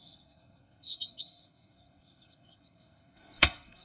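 Birds chirping: a run of short, high chirps in the first half, then quiet. A single sharp click or knock comes about three and a half seconds in.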